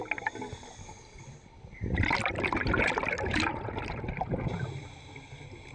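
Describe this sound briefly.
Scuba diver's exhaled breath bubbling out of the regulator underwater.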